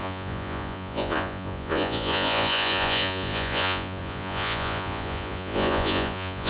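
Metal mesh drawers clinking and scraping against the wire frame of a pull-out organizer as they are handled and slid onto their rails: scattered light metallic clicks and knocks, busiest about one and a half to two and a half seconds in.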